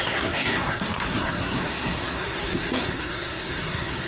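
Hushed whispering from people hiding in a dark room, mostly in the first second or so, then dying away to quiet, with a single faint click about three seconds in.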